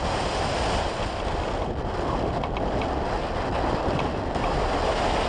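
Wind rushing over the microphone of a wing-mounted camera on a hang glider in flight: a loud, steady rumble of airflow, heaviest in the low end.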